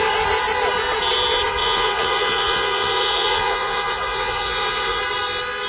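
Many car horns honking at once, long held tones at several pitches overlapping in a steady chorus: a drive-in rally crowd applauding with their horns.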